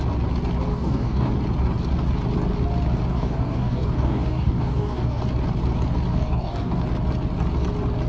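Waterfall in a rain-swollen canyon creek: a steady, unbroken rush of falling water, heaviest in the deep low end.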